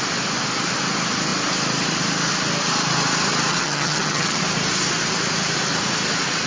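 Steady outdoor background noise, a hiss over a low hum, that swells a little about two and a half to three and a half seconds in, like a distant vehicle passing.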